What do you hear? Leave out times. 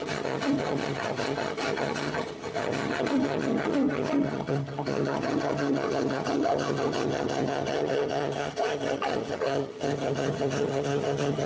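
A flat steel hand tool rasping back and forth in quick strokes, cutting and smoothing a slot in painted plywood.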